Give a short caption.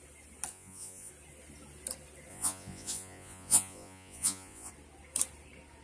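White slime being squeezed and kneaded by hand, giving a string of sharp clicking pops as air trapped in it bursts.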